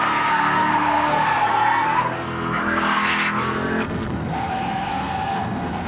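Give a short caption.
Tyres squealing hard as the Carlsson CM55 K, a tuned Mercedes SLK 55 AMG, slides sideways through a corner under power, with its V8 engine running loud underneath.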